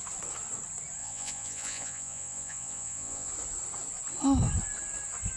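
Insects chirring steadily in the background. About four and a half seconds in, a sudden loud burst: a low thump with a short voice-like cry, while a hooked snakehead thrashes at the surface, followed by a smaller thump a second later.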